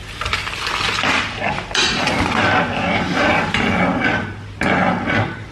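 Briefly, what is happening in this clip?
Metal spoon scooping rolled oats from a plastic bag into a saucepan and stirring them, with irregular scrapes, rustles and clinks of the spoon against the pan.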